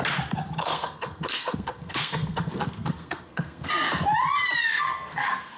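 A person laughing hard: breathy, gasping bursts about every half second, breaking into a high, voiced laugh around four seconds in.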